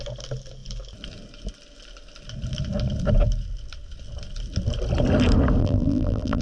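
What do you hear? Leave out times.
Underwater sound as picked up by a camera in a housing: a low rumble of moving water with scattered clicks and knocks.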